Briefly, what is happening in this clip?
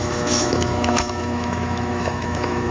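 Paper pages being turned and handled.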